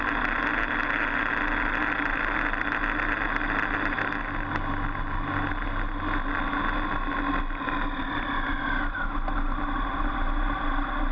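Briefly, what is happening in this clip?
Motorcycle engine running at steady road speed, heard with heavy wind rush on the bike-mounted microphone.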